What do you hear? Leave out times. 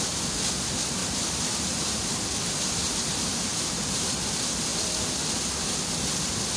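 Water rushing down a narrow stone channel with a loud, steady hiss.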